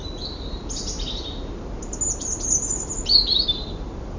Fen Covert, Suffolk, UK - Two Robins sing in the damp dusk woodlands
This a spooky place, especially at dusk. It is wet and marshy. Fallen trees grow twisting branches that slither over each other. White birch trunks almost glow in the fading light. Breaths of wind occasionally pass by leaving errie stillness in their wake.